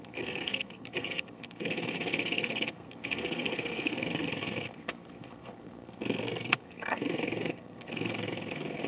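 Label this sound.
file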